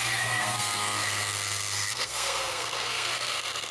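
Handheld electric polisher buffing the metal inlet lip of a jet engine nacelle: a steady whirring and rubbing, its low hum dropping out about two seconds in.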